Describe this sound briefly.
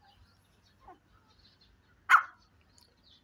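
Grey francolin giving soft, short calls while it forages, among scattered faint bird chirps.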